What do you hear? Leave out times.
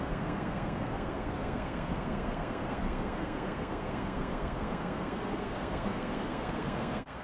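Ocean surf washing onto a beach with wind gusting against the microphone.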